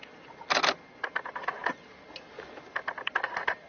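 Camera shutters clicking in short rapid runs, with a louder, longer burst about half a second in and another run of clicks around three seconds in.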